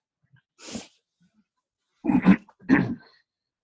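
A short sniff, then a person clearing their throat twice, in two short loud bursts.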